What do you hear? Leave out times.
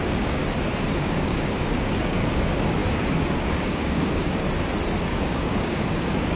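Steady hiss of heavy rain falling, with a few faint drop ticks now and then.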